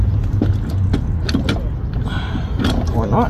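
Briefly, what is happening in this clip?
Scattered light clicks and knocks as the loosened cylinder head of a Fiat Abarth engine is worked by hand to lift it off the block, over a steady low hum.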